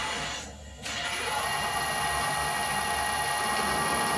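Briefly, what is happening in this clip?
Metal lathe running under power while screw-cutting an M40x1.5 thread, with a steady multi-tone gear whine.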